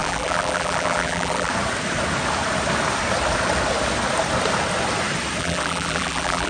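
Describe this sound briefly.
Steady rush of water from a waterfall and its stream, an even, unbroken sound of water over rock.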